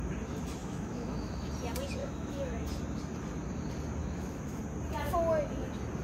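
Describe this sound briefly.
Tropical forest ambience: a steady high-pitched insect drone over a low rumble.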